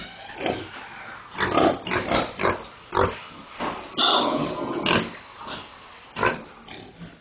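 Pigs in a pen grunting in short, separate calls, with one louder, longer call a little over three and a half seconds in.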